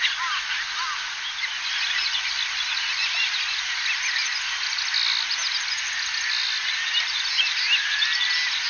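A flock of lesser sand plovers and other shorebirds calling, with many short overlapping chirps and trills.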